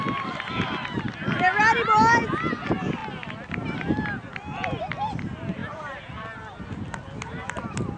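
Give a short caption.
High-pitched voices calling and shouting.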